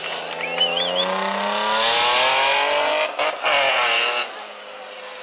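Hillclimb race car engine accelerating, its note rising steadily for about three seconds with two brief cuts near the middle, then dropping to a lower, quieter sound.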